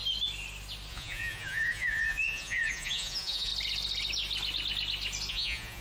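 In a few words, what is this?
songbird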